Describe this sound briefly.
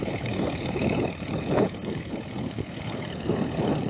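Tractor engine running steadily under load as it pulls a mounted reversible moldboard plough through the soil, with irregular louder bumps. It starts after a brief silence.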